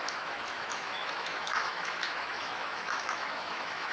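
Tropical forest ambience, an even hiss, with scattered short clicks and rustles from a young agouti foraging in dry leaf litter; the sharpest click comes about one and a half seconds in.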